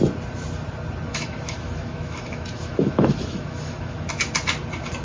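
Dull knocks and light clicks from hands handling the printer's bed parts and a metal hex key while fitting the belt-tensioner screw: one knock near the start, two close together about three seconds in, with faint clicks between.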